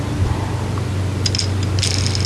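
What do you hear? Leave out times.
Small plastic Beyblade driver (Drift) handled between the fingers.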